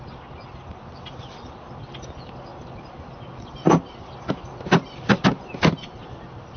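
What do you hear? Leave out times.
A faint steady background.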